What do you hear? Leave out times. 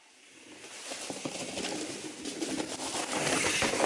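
Mountain bike riding past on a dirt trail, its knobby tyres crunching over dry leaves and ground with scattered crackles.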